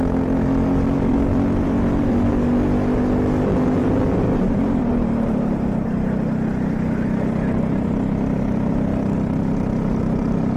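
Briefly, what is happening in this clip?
Racing kart's single-cylinder engine running hard, heard from the driver's seat, its revs rising and falling with the corners.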